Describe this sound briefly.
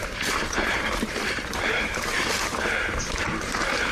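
Mountain bike riding fast over rough ground: a steady clatter of tyres, chain and frame rattling over bumps, with wind buffeting the camera microphone.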